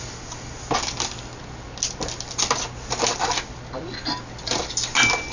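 Snack wrappers crinkling and rustling as they are dug through in a cardboard box, with scattered soft clicks and one sharper click near the end.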